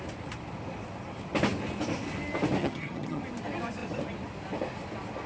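Cabin of a JR 117 series electric train running at speed: steady rumble of running noise with a few sharp knocks from the wheels over rail joints, the loudest about one and a half and two and a half seconds in. Passengers talk faintly over it.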